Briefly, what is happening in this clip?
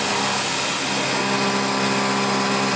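1994 Mori-Seiki SL-25Y/500 CNC lathe with live tooling running a cut: a steady motor whine with several pitches over cutting noise.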